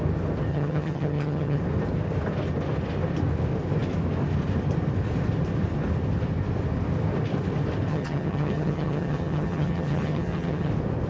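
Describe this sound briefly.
Tram running along the track, heard from the driver's cab: a steady rumble of wheels on rail with frequent clicks and knocks as the wheels pass over rail joints.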